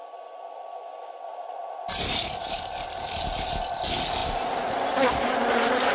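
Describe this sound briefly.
A faint drone of steady held tones.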